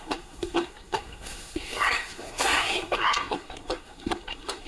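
Close-miked chewing of enoki mushrooms in chili oil: a quick run of wet, sharp mouth clicks, with a louder breathy stretch in the middle.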